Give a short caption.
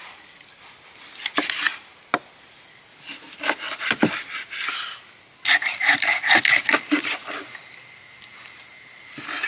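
Kitchen knife cutting a whole fish on a wooden cutting board.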